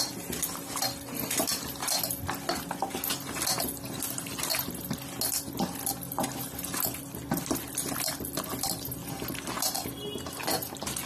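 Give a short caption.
Hand mixing raw chicken pieces in a thick yogurt-and-spice marinade in a stainless steel bowl: irregular clicks and clinks as the fingers and bangled wrist knock against the steel bowl, over a faint steady hum.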